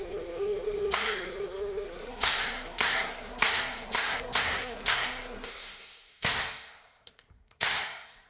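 Pneumatic nailer firing nails into wood door casing: about nine sharp shots, irregularly spaced about half a second to a second apart. Underneath runs a loud, steady machine hum that fades out about five and a half seconds in.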